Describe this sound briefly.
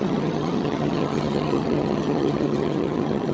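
Bombardier R62A subway train pulling out and running away down the tunnel.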